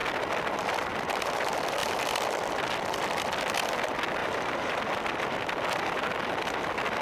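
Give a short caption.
Steady rush of wind buffeting the microphone of a bicycle-mounted camera during a fast road-bike descent.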